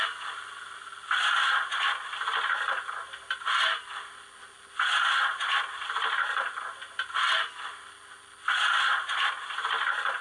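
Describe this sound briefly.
Fleischmann BR 86 model steam locomotive's sound decoder playing standing-locomotive sounds through its loudspeaker.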